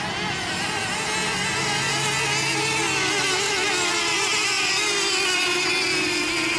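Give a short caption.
Several radio-controlled racing boats' engines running at high speed together. Their overlapping high-pitched notes waver up and down as the boats race.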